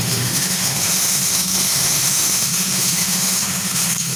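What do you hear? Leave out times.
Plastic bag and bubble wrap crinkling and rustling as hands pull out and handle a bagged bundle of cables.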